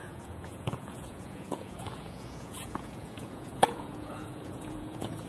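Tennis rally on a hard court: a ball struck by rackets and bouncing, one sharp pop every second or so. The two loudest are the near player's strokes, one at the start and one about three and a half seconds in.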